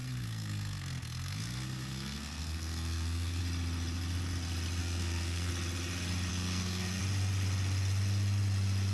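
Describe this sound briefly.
1954 Dodge M43 military ambulance's flathead six-cylinder engine running as the truck drives.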